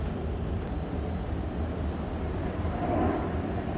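Steady low rumbling background noise, swelling slightly about three seconds in.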